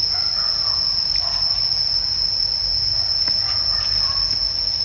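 Insects droning steadily at one high, unchanging pitch.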